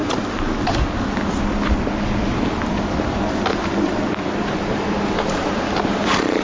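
Outdoor ambience of a paved parking lot: a steady low rumble with a faint hum, and scattered light clicks and scuffs of a person walking on the pavement.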